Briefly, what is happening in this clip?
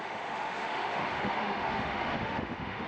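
Rajdhani Express passenger coaches rushing past at high speed: a steady loud roar of wheels on rail with the clickety-clack of rail joints.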